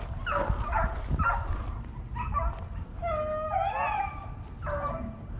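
A pack of rabbit hounds baying while running a rabbit: short chop barks at first, then from about two seconds in longer, drawn-out bawls from several dogs at once. It is the sound of the hounds on a hot chase.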